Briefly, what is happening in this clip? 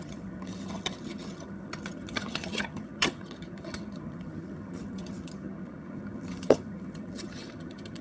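US paper banknotes being counted by hand: irregular rustling and flicking of the bills, over a steady low hum.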